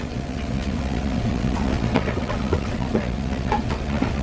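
Busy food truck kitchen: a steady low mechanical hum from the range-hood exhaust fan and gas burners, with scattered clinks and knocks of utensils on pans. There is a sharp clatter right at the start.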